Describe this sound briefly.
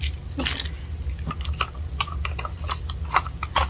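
Clear plastic wrapping crinkling and rustling in irregular crackles as a small sewing-machine accessory is handled and unwrapped, over a low steady hum.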